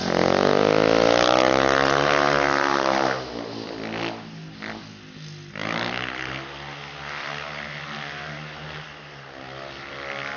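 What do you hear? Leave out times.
A speedway bike's 500cc single-cylinder engine lapping the track.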